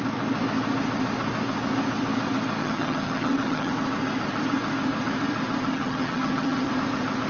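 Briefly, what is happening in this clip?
Yard tractor's diesel engine running steadily at idle, with no change in pitch.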